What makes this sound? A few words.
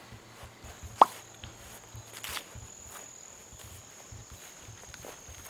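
water drop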